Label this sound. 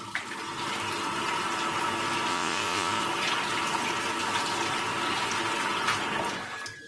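running water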